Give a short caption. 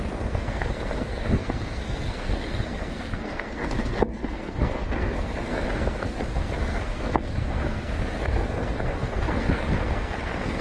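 Wind buffeting the camera microphone while riding fast down a rough trail.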